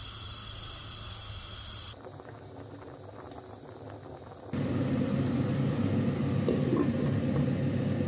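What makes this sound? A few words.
gas stove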